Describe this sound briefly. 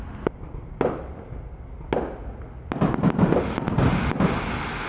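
Aerial firework shells bursting overhead: many sharp bangs in quick succession, coming in volleys with crackling between them.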